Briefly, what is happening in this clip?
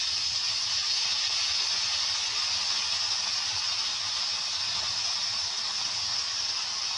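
Beef cubes and chopped garlic sizzling in oil in a nonstick frying pan, a steady frying hiss.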